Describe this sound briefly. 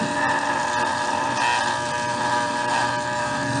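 Corded electric pet clippers running with a steady buzz while trimming the fur on a small dog's face.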